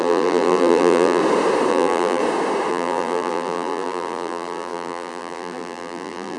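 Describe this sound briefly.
Ocean surf breaking and washing up a sandy, pebbly beach.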